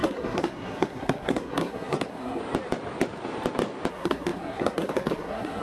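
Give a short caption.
Stadium fireworks display: many shells bursting in quick succession, a dense run of bangs and crackles with no pause.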